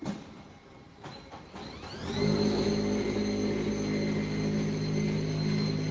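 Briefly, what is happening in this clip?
Automatic unfired-brick press machine working: a few metallic clanks.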